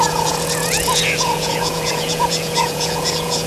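Insects chirping in an even rhythm of about four pulses a second, with a lower chirp repeating two or three times a second. A single gliding bird whistle comes about half a second in, over a steady low hum.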